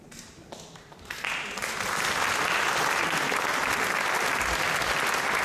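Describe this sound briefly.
Concert audience applauding.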